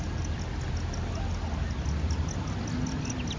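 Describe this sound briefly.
Muscovy ducklings peeping now and then while foraging, over a steady low rumble.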